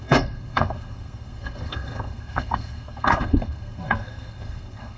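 Steel floor jack being pumped to lift a transmission into place: irregular sharp metallic clicks and knocks, about one or two a second, with the loudest just after the start and about three seconds in.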